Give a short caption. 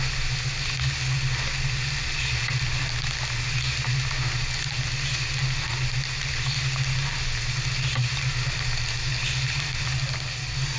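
CNC vertical mill machining aluminium bars under flood coolant: a steady low hum from the running machine with a constant hiss of coolant spray and scattered light ticks.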